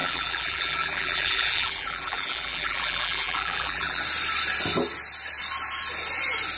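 Large bandsaw running and cutting lengthwise through medang timber: a loud, steady hiss of the blade in the wood over the low hum of the machine, with a single knock about four and a half seconds in.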